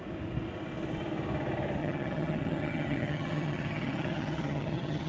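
A motor vehicle engine running, growing louder over the first two or three seconds and then easing off slightly.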